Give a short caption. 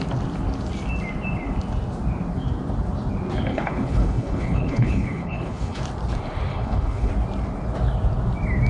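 Handling sounds of gloved hands fitting a fuel filter and spring clip onto a chainsaw fuel line: scattered small clicks and rubbing over a low, uneven rumble.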